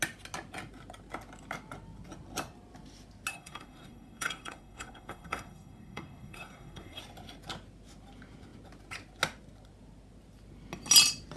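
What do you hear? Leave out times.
Scattered light metal clicks and clinks as a thin metal tool and fingers work the metal brake plate loose from a stroller's wheel hub.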